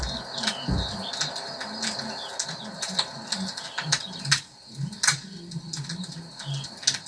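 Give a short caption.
Birds calling: short low coos repeated over and over, small high chirps, and scattered sharp clicks.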